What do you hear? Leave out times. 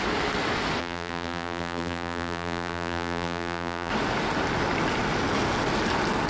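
Steady rain falling on the street.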